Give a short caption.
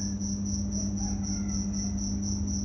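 An insect's steady high-pitched trill.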